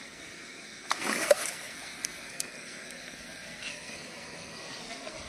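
A snakehead fish splashing at the pond surface, one sharp splash about a second in and a smaller one near the end, over a steady outdoor hiss.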